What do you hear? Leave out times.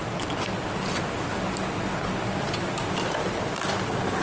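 Cardboard pizza box being handled and its lid closed: a few light taps and clicks of the cardboard, over a steady background noise with a low hum.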